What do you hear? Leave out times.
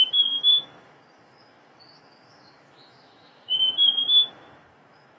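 Male large niltava singing.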